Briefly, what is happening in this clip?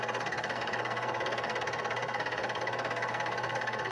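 Steady mechanical whirr and hum of a home-movie film projector running, without a break or change in pitch.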